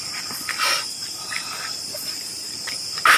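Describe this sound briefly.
Steady high-pitched chirring of crickets at night, with scattered short clicks and rustles and a few louder brief noises.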